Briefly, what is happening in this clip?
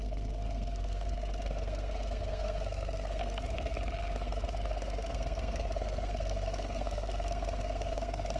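A motor running steadily: a low drone with a constant mid-pitched hum held above it.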